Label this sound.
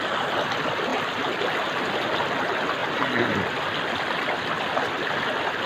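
stream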